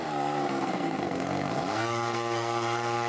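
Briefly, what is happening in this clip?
Kavan FK 50 Mk II flat-twin model engine, converted to petrol with CDI spark ignition, on its first run after a full rebuild.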